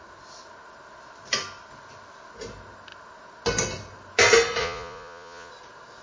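Stainless steel pots and lid clanking as one lidded pot is lifted and set down on top of another on the stove. There are several knocks; the loudest clang, about four and a half seconds in, rings on briefly.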